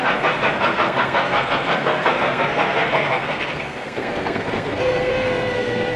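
Steam locomotive and passenger train passing at speed, with a fast, even rhythmic beat. About a second and a half before the end, harmonicas come in playing a long held chord.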